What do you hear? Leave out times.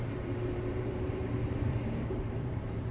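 Mercedes-Benz O405GN² articulated bus running, a steady low engine drone with slight shifts in pitch.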